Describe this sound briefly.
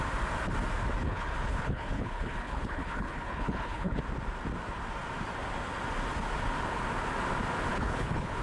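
Steady road and wind noise of a moving car, heard from inside the car.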